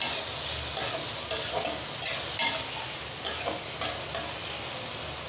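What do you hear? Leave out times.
Sliced onions frying in hot oil in a metal karahi with a steady sizzle.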